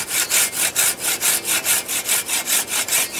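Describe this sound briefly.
Samurai D-540 pruning saw cutting through a log in rapid, even strokes, in two long bouts with a short pause between.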